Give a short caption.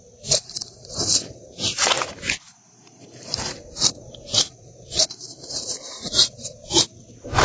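Glossy slime squeezed, stretched and folded by hand, making irregular sharp clicks and pops.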